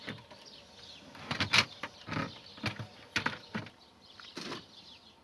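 Irregular knocks and clatter of handling inside a refrigerator compartment, several short hits with gaps between them, the loudest about one and a half seconds in.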